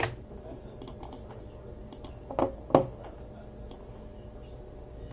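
Computer keyboard being typed on: scattered key taps, with a few louder clicks near the start and about halfway through.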